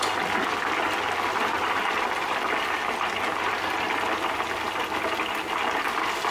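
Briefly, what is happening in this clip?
Hot oil in a steel pot sizzling and crackling steadily as thin ghevar batter is trickled in from a ladle and fries into a froth.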